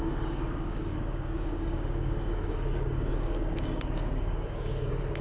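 A steady low mechanical rumble from a motor, with two brief sharp ticks about three and a half and five seconds in.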